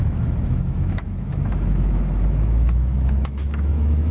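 A motor vehicle's engine running close by on the street, settling into a steady low hum about three and a half seconds in. Sharp clicks and crackles of a clear plastic clamshell box being handled sound over it.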